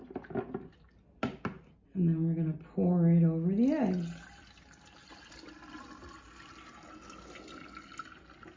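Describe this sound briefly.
Wooden spoon stirring pickling lime into water in a plastic pitcher.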